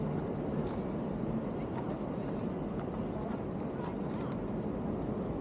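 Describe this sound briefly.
Steady low rumble of city street traffic and movement noise, with no clear single event.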